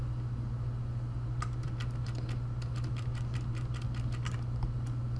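Light clicks of a computer mouse and keyboard, scattered at first and coming quickly from about one and a half to four and a half seconds in, over a steady low hum.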